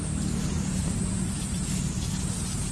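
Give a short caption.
Outdoor ambience.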